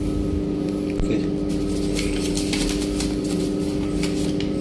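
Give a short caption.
Cordless drill boring into the stripped knob-screw hole of a wooden door, in about eight short bursts that each spin up and back down, over a steady hum. After a cut the drilling stops and only faint handling sounds remain.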